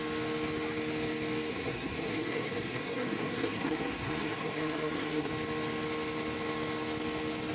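A boat's engine running at a steady speed with a constant hum, over the rush and splash of water churned up along the hull.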